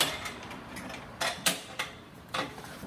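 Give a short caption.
A handful of light mechanical clicks and knocks.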